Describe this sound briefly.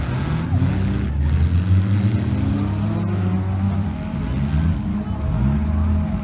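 Several demolition derby cars' engines revving up and down at once as the cars ram each other.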